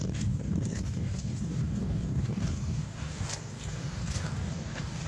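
Low, steady wind rumble buffeting the microphone, with a few faint ticks above it.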